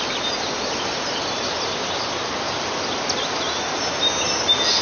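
Outdoor field ambience: birds chirping in short calls over a steady hiss.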